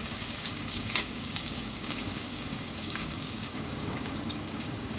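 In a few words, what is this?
frying food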